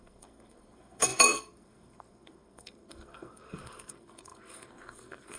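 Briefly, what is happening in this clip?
Eating a cooked lobster tail by hand.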